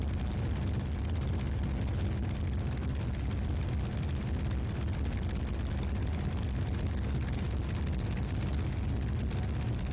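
A light aircraft's engine and propeller running steadily, heard from on board, with rushing air noise; loud and unchanging throughout.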